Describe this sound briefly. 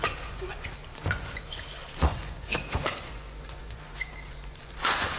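Badminton rackets striking the shuttlecock in a doubles rally: an irregular string of sharp hits, with short high squeaks in between.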